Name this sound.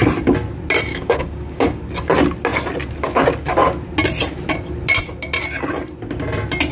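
stirring pot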